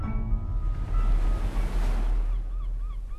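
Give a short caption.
Sea surf: waves swelling and washing in over a steady low rumble.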